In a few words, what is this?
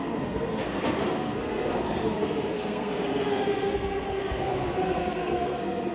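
subway train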